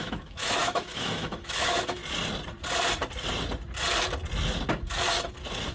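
Hand-hauled chain pulley tackle rattling and rasping as its chain is pulled through the block under heavy load, in repeated strokes about once a second.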